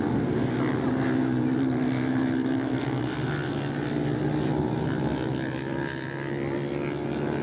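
Several off-road motorcycle engines running together as the bikes race round a sand track: a continuous, overlapping engine drone whose pitch drifts up and down a little.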